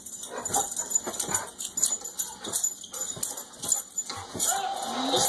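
An excited dog whining and giving short yelps, mixed with scattered short clicks and knocks, with a rising whine near the end.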